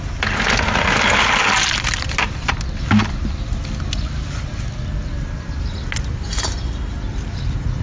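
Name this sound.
snails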